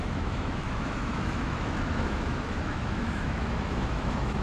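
Steady city street traffic noise: an even, low rumble of vehicle engines and tyres on a busy avenue.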